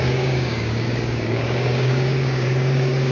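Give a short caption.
Turbocharged diesel pulling tractor at full throttle under load.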